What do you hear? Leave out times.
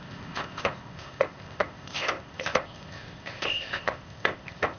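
A thick okra and prawn curry simmers in a nonstick pan.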